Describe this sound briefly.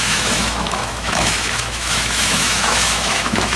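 Rubber-gloved hands squeezing wet waffle heart sponges and foam grout sponges soaked in soapy cleaning products: squelching and sloshing of foamy liquid that comes in waves, with scattered sharp crackles.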